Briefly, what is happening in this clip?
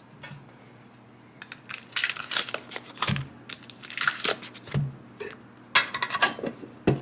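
Pokémon TCG mini tins being opened and emptied by hand: clinks and clicks of the small metal tins and lids, with rustling of the plastic inserts and foil booster packs, in irregular bursts with short pauses between.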